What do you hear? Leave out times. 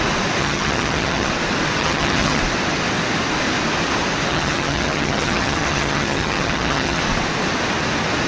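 Steady rush of the Brooks River's flowing water, an even hiss-like roar with no pauses, with a few brief low bumps.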